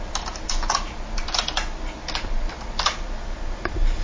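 Typing on a computer keyboard: a run of irregular, separate keystrokes.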